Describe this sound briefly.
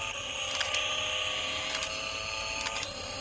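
Small electric drive motor and gearbox of a remote-control toy car whining steadily as it drives, with light ticking.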